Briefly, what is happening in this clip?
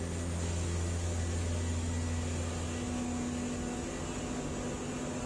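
Steady, loud machinery noise from a station plant room's water-treatment equipment, a low hum and a mid tone over a wide hiss.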